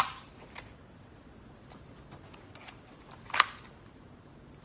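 Handgun being dry-fired with a laser training cartridge during draw practice: a few sharp metallic clicks, three of them loud, from the trigger snapping and the gun being handled.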